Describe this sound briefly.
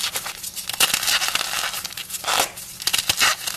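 Blocks of gym chalk loaded with cornstarch being crushed and crumbled in the hands: a continuous run of irregular, loud crunching squeezes, one after another.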